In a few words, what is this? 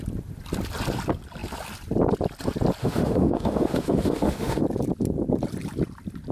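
footsteps in water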